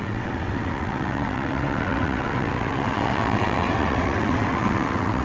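Steady low rumble and hiss of background noise, growing a little louder around the middle.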